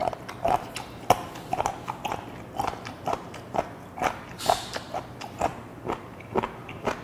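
A man chewing a mouthful of horned turban sea snail meat: crunchy bites in an uneven run of about three a second, picked up close by a clip-on microphone.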